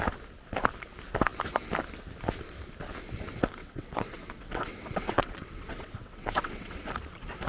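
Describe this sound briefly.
Footsteps crunching on a stony dirt track at a steady walking pace.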